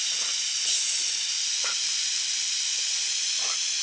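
Garden hose spraying water: a steady hiss.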